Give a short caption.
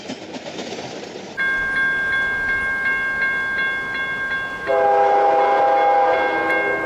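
A freight locomotive's multi-chime air horn sounds the grade-crossing signal: long, long, short, long, with the final long blast loudest. Under it the diesel locomotives rumble in as they reach the crossing.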